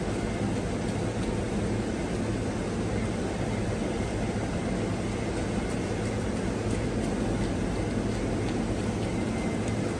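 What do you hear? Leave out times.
Steady mechanical drone of kitchen equipment with a rushing noise.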